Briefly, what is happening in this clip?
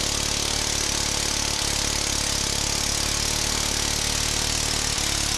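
Go-kart's small engine held at high revs during a burnout, with the rear tire spinning on the pavement. It runs loud and steady, at an even pitch.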